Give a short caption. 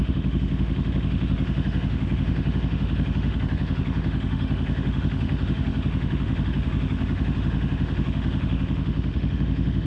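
Kawasaki Ninja 400's parallel-twin engine idling steadily at a constant pitch while the bike is stopped in traffic.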